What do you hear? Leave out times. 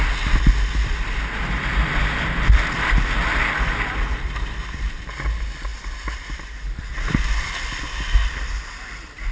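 Skis scraping and hissing over packed snow during a fast downhill run, with wind rushing over the camera's microphone. A few low thumps stand out.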